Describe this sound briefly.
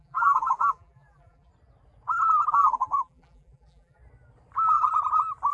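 Zebra doves (perkutut) cooing.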